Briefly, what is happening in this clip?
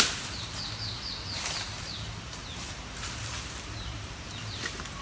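Outdoor ambience with a steady high insect-like hiss.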